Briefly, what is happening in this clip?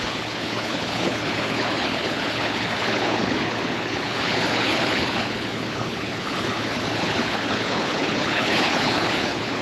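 Waves and rushing water with wind buffeting the microphone.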